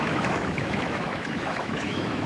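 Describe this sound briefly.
Gusty wind buffeting the microphone: a steady rushing noise with no clear tone in it.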